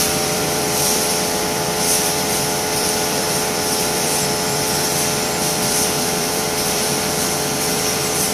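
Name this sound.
hydraulic pump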